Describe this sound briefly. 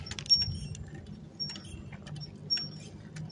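A bicycle squeaking as it is ridden.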